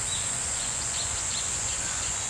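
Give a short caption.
Summer woodland ambience: a steady, high-pitched drone of insects singing, shifting a little in pitch and level a couple of times, over a low outdoor rumble.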